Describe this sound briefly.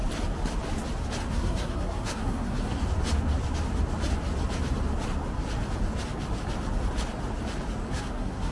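A walker's footsteps on a paved path, light clicks at an irregular walking pace, over a steady low rumble of wind and handling noise on the microphone.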